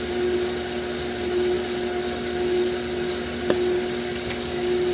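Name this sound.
stirrer motor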